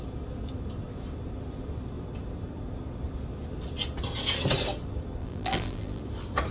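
A stainless steel mixing bowl knocking and clattering against the countertop as bread dough is turned out of it, a few sharp knocks in the second half, the loudest about four and a half seconds in, over a steady low hum.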